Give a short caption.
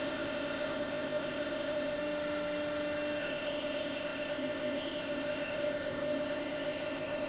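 Bend-test press running with a steady hum as its round former slowly forces welded test strips into a U-bend: a guided bend test of the welds.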